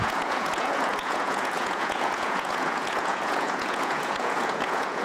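An audience applauding, a steady dense clapping.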